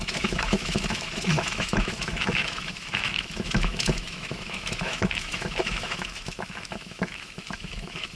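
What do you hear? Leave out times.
Downhill mountain bike running fast over a dirt and gravel trail, heard from a helmet camera: tyres crunching and spraying grit, with many short knocks and rattles from the bike over the rough ground and rushing noise.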